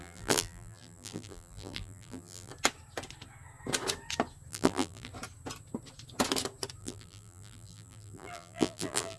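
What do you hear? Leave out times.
Plastic mahjong tiles clacking as players draw, discard and set them on the table: many sharp, irregular clicks.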